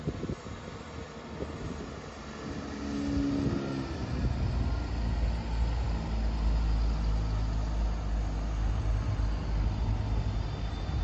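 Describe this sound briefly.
CrossCountry Class 170 Turbostar diesel multiple unit pulling away from the platform and passing close by, its underfloor diesel engines working under power.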